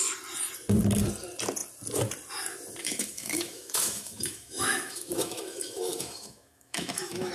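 Close-up eating and drinking noises from a person at the microphone. A sharp click comes first, then a heavy thump about half a second in, then irregular mouth smacks, clicks and rustling.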